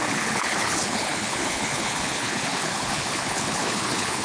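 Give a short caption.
A shallow rocky creek running steadily over stones.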